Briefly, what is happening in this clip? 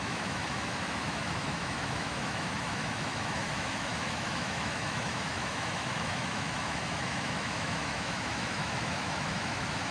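Steady rushing noise, even and unbroken, spread across low and high pitches.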